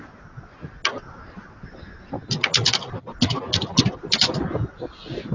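Computer keyboard being typed on: a lone keystroke near the start and another about half a second in, then a quick run of keystrokes in the middle.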